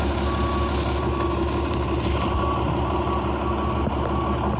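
Front-loader garbage truck's diesel engine running steadily with its forks holding a dumpster raised over the cab, while its reversing alarm beeps as it backs up. A couple of sharp clanks come about four seconds in.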